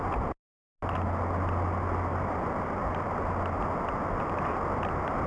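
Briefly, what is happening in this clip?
Rain-swollen brook rushing over rocks.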